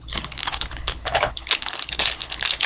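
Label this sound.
card pack wrapper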